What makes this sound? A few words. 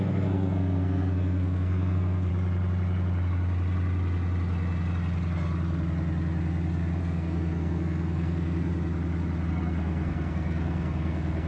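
car exhaust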